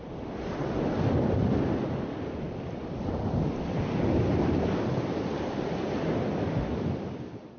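Small ocean waves washing up on a sandy shore, swelling twice and easing back, then cutting off abruptly near the end.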